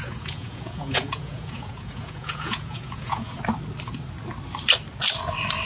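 Monkeys cracking and chewing seeds: small scattered crunchy clicks, with two louder sharp cracks about four and a half seconds in.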